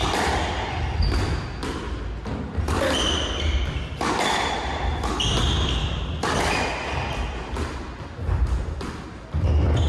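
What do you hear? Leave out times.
Squash rally.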